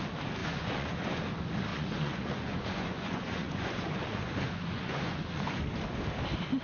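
Wind buffeting the microphone in a steady low rumble, over the rush of water along the hull of a sailing yacht under sail.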